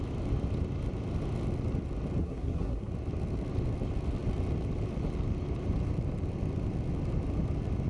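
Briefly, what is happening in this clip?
Moto Guzzi Stelvio's V-twin engine running at steady cruising speed, under a dense rush of wind and road noise.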